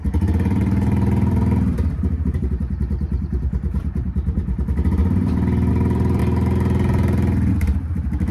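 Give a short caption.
Quad bike engine running and revving up and down as it pulls a round hay bale on a bale carrier, with a few clanks along the way.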